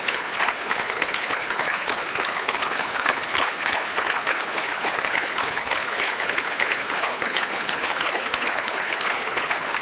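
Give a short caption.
Steady applause from an audience and the performers, many hands clapping at once without a break.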